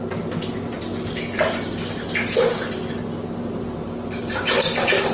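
Leftover Coca-Cola poured from a two-liter bottle into a large measuring cup: short splashes of liquid, heaviest in a cluster near the end.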